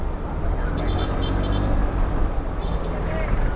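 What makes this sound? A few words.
scooter engine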